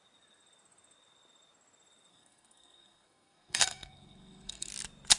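Film camera shutter firing with a sharp click, then the film advance being wound with a short rattle, and a second sharp click.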